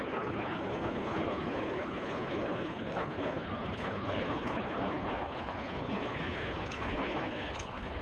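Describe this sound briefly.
Twin-engine Boeing 767 jet airliner at high power on its takeoff roll.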